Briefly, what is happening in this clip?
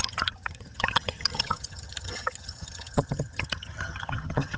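Seawater sloshing and gurgling around a camera held at the surface, with irregular splashes and bubbling bursts as it dips under and comes back up.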